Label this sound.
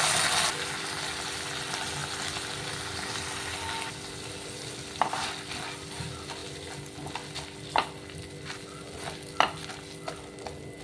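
frying pan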